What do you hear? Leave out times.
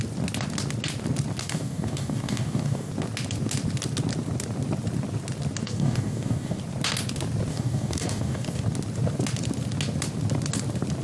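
Wood fire burning.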